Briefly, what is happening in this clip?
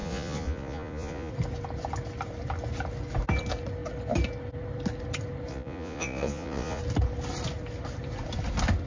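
Metal spoon scooping malted-drink powder from a tin and clinking against the tin and a ceramic mug, in scattered taps and knocks, a few of them sharper. A steady hum runs underneath.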